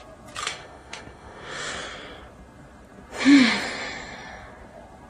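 A woman breathes in softly and then lets out a sigh about three and a half seconds in, with a short falling hum in the voice. A few light clicks of tarot cards being handled come in the first second.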